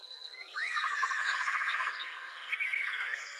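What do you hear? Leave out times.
Bird-filled nature ambience: many short chirps and whistles.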